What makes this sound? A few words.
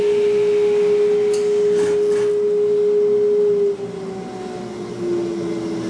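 table saw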